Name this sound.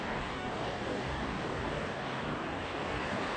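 waves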